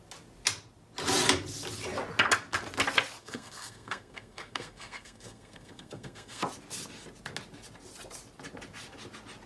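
Cardstock and paper being handled and worked on a craft table: a sharp click just before a second in, a stretch of rustling and scraping, then a string of light clicks and taps.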